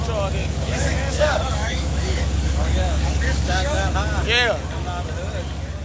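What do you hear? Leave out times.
Supercharged small-block Chevy V8 in a Toyota Land Cruiser running with a steady, pulsing low rumble as the truck pulls away.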